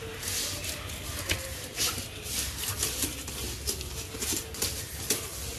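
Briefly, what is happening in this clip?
Scuffing and scraping of a dog's paws and a man's sandals on concrete as a Kombai dog plays tug-of-war on a stick, with many short sharp scrapes and clicks over a steady low hum.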